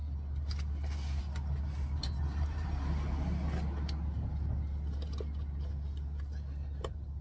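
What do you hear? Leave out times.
Hands rubbing and scraping a rubber rack-and-pinion bellows boot as it is worked onto the steering rack.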